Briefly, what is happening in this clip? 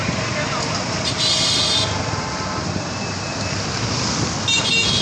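Road traffic heard from a moving two-wheeler: a steady wash of engine and road noise.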